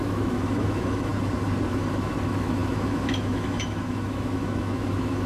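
A small motor humming steadily, with two faint light ticks about half a second apart between two and a half and three and a half seconds in.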